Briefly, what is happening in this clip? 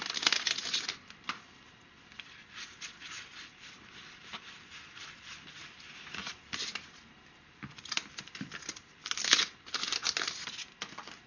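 Trading cards being handled and sorted by hand onto piles on a tabletop: intermittent papery slides, taps and rustles.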